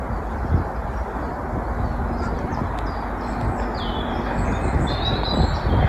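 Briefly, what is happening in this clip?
Small birds chirping and singing.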